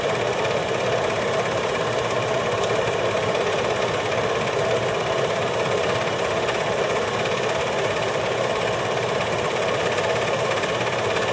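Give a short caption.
8mm film projector running steadily, its mechanism making a constant sound that does not change.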